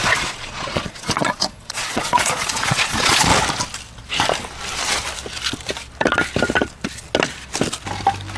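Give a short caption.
Split firewood logs being handled and stacked on a woodpile: irregular wooden knocks and clunks as pieces are set down and knocked against one another, mixed with short scuffing rustles.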